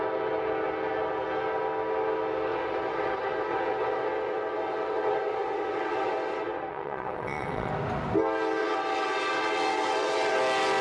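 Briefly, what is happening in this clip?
GE C40-9W diesel locomotive sounding two long horn blasts as it approaches and passes.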